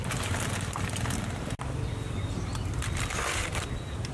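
Aluminium foil around a grilled fish crinkling and rustling as it is handled, in quick crackles at first, then a louder rustle about three seconds in.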